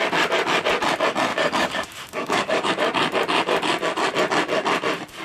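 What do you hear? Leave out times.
A hand rasp worked in fast, even strokes along a wooden bow limb, shaving and shaping the wood.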